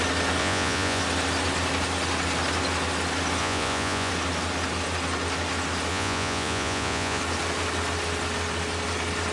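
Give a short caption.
Kubota DR472 combine harvester's diesel engine running steadily, with a low hum and several steady tones.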